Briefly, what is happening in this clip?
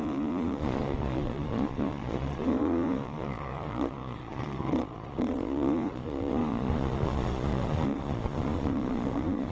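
KTM 250 EXC-F single-cylinder four-stroke enduro motorcycle ridden hard over a rough dirt track, its engine revs rising and falling continually. Short knocks from the bike hitting bumps sound throughout.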